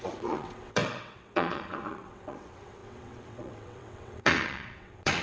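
Hammer blows on a steel pry tool wedged behind a rivet in the van's metal wall, driving it to pop the rivet out: four sharp metallic strikes, unevenly spaced, two about a second in and two near the end, each ringing briefly.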